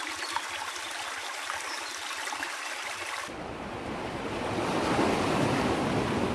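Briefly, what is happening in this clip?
Steady rushing of running water.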